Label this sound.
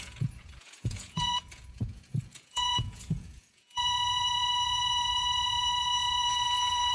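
heart monitor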